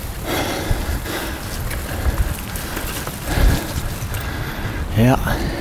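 A person walking outdoors with a handheld camera: soft breathing, footsteps and handling noise, with a low thump about three and a half seconds in. A short spoken "yeah" comes near the end.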